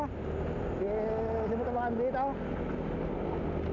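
Steady low wind rumble on the microphone of a camera riding along in a road-cycling group, with a man's voice talking over it in short phrases.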